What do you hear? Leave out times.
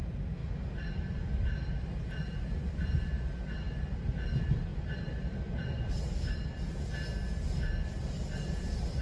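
A GO Transit passenger coach running at speed, heard from inside: a steady low rumble of wheels on track.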